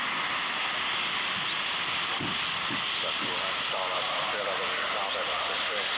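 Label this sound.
wind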